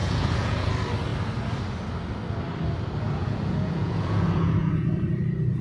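Street traffic noise: a low rumble of vehicle engines with a broad rush that dies down near the end.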